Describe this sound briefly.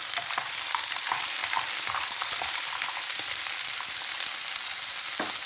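Frozen mussels in their shells going into a hot oiled frying pan.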